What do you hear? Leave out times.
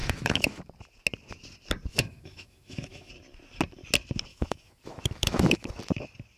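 An ocelot rubbing its face and fur against the camera right over the microphone.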